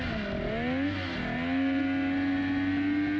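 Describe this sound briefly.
Polaris XLT 600 two-stroke twin snowmobile engine in a small off-road buggy, revving up and dropping back again and again as it accelerates and slows on the trail.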